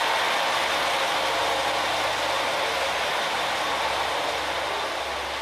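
JR Kyushu KiHa 185-series diesel railcar idling at the platform: a steady engine hum under a continuous rushing noise.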